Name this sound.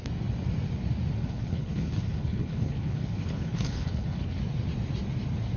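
wind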